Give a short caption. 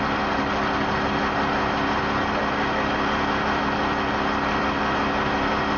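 Sanitation garbage truck's engine idling steadily, a constant hum with no change in speed.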